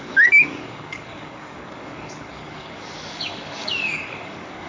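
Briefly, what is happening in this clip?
Caged songbird singing.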